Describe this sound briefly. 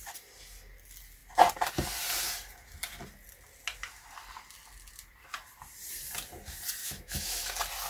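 Diamond painting canvas's protective cover sheet being peeled back off the sticky drill field and handled: irregular crackling and rustling of the sheet.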